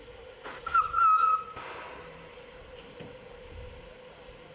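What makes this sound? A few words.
steam locomotive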